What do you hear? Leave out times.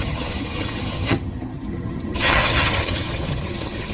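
Welding arc from a Gama 1500 PFC inverter welder, crackling and hissing steadily as it burns.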